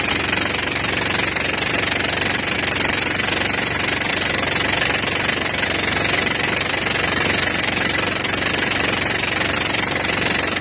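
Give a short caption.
Towing boat's engine running steadily under way, mixed with rushing wind and water noise.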